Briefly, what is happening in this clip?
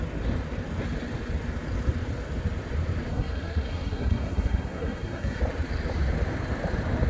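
Diesel engines of Hitachi Zaxis 470H hydraulic excavators and tipper trucks working together in a steady low rumble.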